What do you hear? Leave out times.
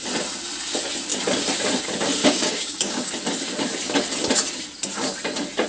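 Spatula stirring thick, creamy chicken gravy in a metal kadai.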